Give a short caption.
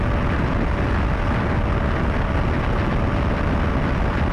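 2023 Yamaha R1's crossplane inline-four running steadily at highway cruising speed under a heavy rush of wind noise on the mic.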